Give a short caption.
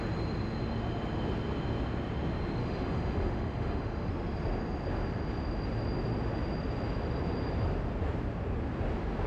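Rail vehicle running on steel wheels: a steady loud rumble, with high-pitched wheel squeals that come and go.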